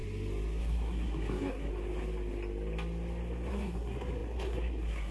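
Off-road vehicle engine running hard under load, revving up and down, with a few light knocks. It drops away about five seconds in.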